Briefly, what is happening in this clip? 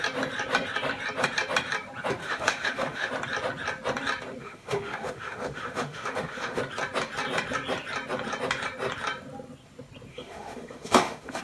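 Bellows of a bee-hive smoker pumped rapidly and rhythmically, each squeeze a rasping puff of air, fanning the smoker's fuel of dried orange peel and wood scraps into flame.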